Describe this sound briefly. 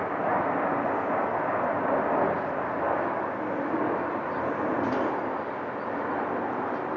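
Jet noise from a Boeing 777-300ER's two GE90-115B turbofans as the airliner passes overhead on approach with its landing gear down.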